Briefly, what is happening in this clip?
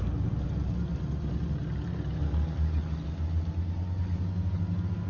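Engine of an old Soviet army flatbed truck running as the truck drives along, a steady low drone.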